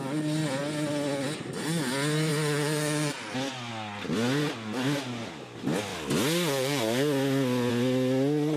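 2007 Yamaha YZ250 two-stroke single-cylinder engine revving as the dirt bike is ridden. The pitch climbs and falls with the throttle, chops off and picks up several times in the middle, then holds high and steady near the end.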